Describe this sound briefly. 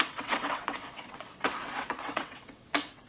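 A cat nosing and mouthing at durian in a tissue-lined plastic tray.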